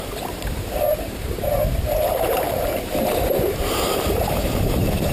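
Water sloshing and splashing, with a steady low rumble of wind and handling noise on the microphone.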